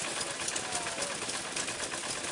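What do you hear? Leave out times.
Several vintage Japanese stationary kerosene engines (hatsudōki) running together, a steady fast clatter of firing strokes and valve ticks.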